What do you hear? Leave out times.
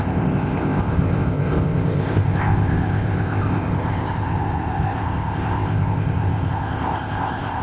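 An emergency vehicle's siren wails in city traffic, its pitch sweeping up and down.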